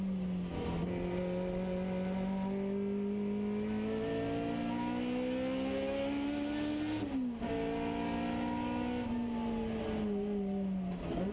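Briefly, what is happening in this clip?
Toyota AE86 Corolla race car's four-cylinder engine, heard from inside the stripped cabin under racing load. Its pitch climbs steadily through each gear, and is broken several times by quick gear changes with sharp throttle blips as the car brakes and turns.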